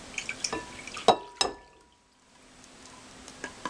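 An egg is cracked on the rim of a mixing bowl: two sharp knocks about a third of a second apart, each ringing briefly, among lighter clicks of handling. Milk trickles from a carton into a plastic measuring cup.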